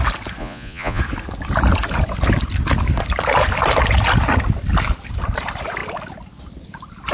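Water sloshing and splashing in shallow water, with scattered clicks and knocks, quieter in the last couple of seconds.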